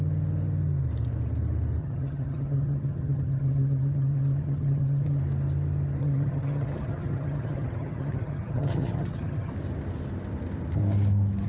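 A truck's engine droning steadily with road noise, heard inside the cab. The engine note drops about half a second in and fades about six and a half seconds in as the truck slows toward a turn, and two brief louder low hums come near the end.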